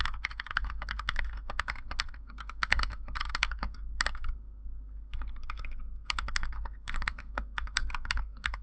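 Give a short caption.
Typing on a Kemove Snowfox 60% mechanical keyboard fitted with Akko Rose Red linear switches and Epomaker Iceberg XDA-profile keycaps, its case tape-modded and its stabilisers modded.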